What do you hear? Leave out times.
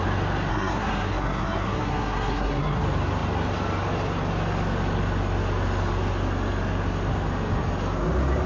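Front-end loader's diesel engine running under load, heard from the operator's seat. The engine note shifts several times as the loader works.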